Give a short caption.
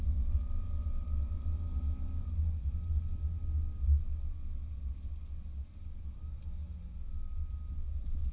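Land Rover Discovery driving over soft sand, heard from inside the cabin: a steady, heavy low rumble with the engine note rising and falling as it goes.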